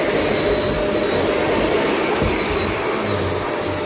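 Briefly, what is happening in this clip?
Shark upright vacuum cleaner running steadily as it is pushed over a woven rug and a wooden floor, with a faint steady whine and a few light knocks along the way.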